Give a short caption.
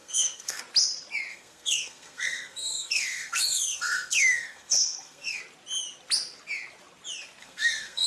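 Green-winged saltator (trinca-ferro) singing: a fast, unbroken run of loud, clear whistled notes, many sliding sharply downward.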